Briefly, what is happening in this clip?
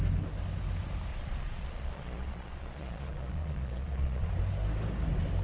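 Wind buffeting the microphone: an uneven low rumble with a light hiss above it.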